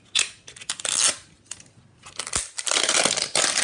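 Printed sticker wrapper being peeled and torn off a plastic L.O.L. Surprise ball in short ripping strokes, with a sharp click about two and a half seconds in and a longer stretch of tearing near the end.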